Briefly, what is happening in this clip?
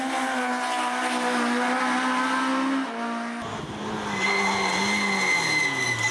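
Rally car engine revving hard, the pitch climbing through the gears and dropping off for braking and corners, with short high tyre squeals. The sound cuts off abruptly a few times, with two brief silences.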